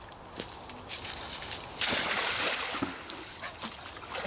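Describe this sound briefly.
Dogs splashing about in a shallow stream, water sloshing.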